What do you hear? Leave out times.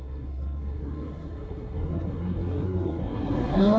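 Audi RS3's 2.5 TFSI turbocharged five-cylinder engine heard from inside the cabin on the move.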